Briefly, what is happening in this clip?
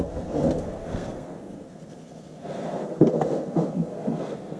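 Plastic scoop scraping and sifting through granular cat litter in a plastic litter box, with a few sharp taps of the scoop against the box.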